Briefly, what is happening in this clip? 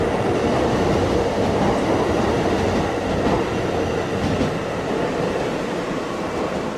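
Freight train of an EF210 electric locomotive hauling new Sagami Railway 21000-series EMU cars running past, a steady loud rolling noise of wheels on rail.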